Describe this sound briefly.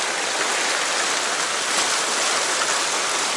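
Fast whitewater current rushing over rocks: a steady, unbroken rush of torrent water.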